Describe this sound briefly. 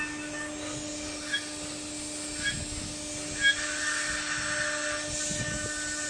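STYLECNC STM1530C CNC router spindle running with a steady whine while a small bit engraves a pattern into a wooden board. A higher buzz comes and goes in stretches as the head moves and cuts.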